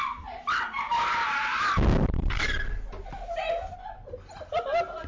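Boys screaming and wailing in pain while being beaten with a cane, with a heavy thump about halfway through.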